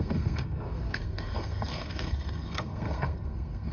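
A few light clicks and taps with soft handling noise as a hand moves over the pages of a coloring book.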